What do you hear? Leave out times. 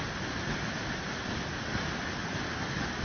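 Fast muddy floodwater of a flash flood rushing in a torrent: a steady, even rushing noise with no let-up.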